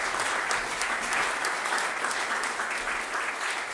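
Audience applauding: many people clapping at once, holding steady throughout.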